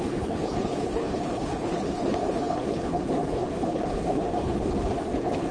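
Tilt Train standing at the platform with its equipment running: a steady hum with a low rumble underneath.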